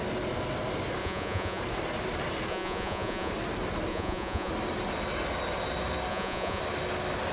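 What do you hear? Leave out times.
Claas Jaguar 990 forage harvester chopping maize, its engine and chopping gear running at a steady heavy load, with tractors working alongside.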